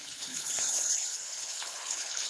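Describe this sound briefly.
Chicken pieces sizzling and frying in a wok over a wood fire, with small crackles.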